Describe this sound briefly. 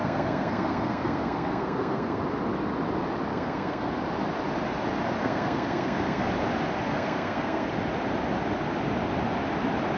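Small sea waves breaking and washing up over a flat sandy shore: a steady hiss of surf.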